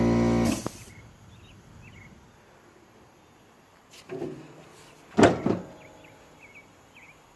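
A steady machine hum cuts off abruptly about a second in. Then the riding mower's seat is tipped up off the battery compartment, making a dull thud about four seconds in and a louder plastic-and-metal clunk with a short rattle about a second later. Faint high chirps come in between.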